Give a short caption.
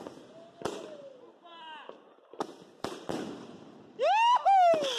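A fireworks battery (multi-shot cake) firing in volleys: rapid bangs and crackling bursts, with shells whistling as they go up.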